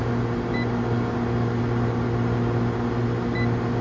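Steady electrical hum from a running HVAC outdoor unit, with two short high beeps from a Fieldpiece SC660 clamp meter as its buttons are pressed, the first under a second in and the second near the end.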